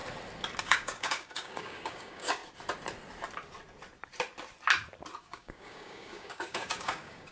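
Clear plastic tackle packet being handled as a baiting needle is taken out of it: irregular small clicks and ticks of plastic against fingers.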